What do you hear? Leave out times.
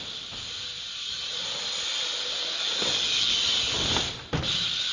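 Loud buzz of a BMX's Profile cassette hub freewheeling as the bike coasts, with tyres rolling on concrete. A few sharp thumps from the bike.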